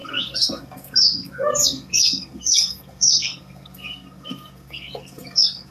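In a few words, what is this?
chicks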